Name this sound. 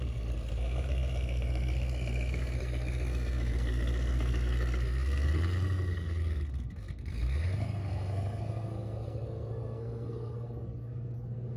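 car engine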